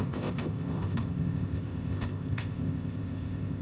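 Selector switch of a Valken M17 paintball marker being turned between positions, giving a sharp click at each firm, positive detent. A handful of clicks, the two crispest about a second and two and a half seconds in, over a steady low hum.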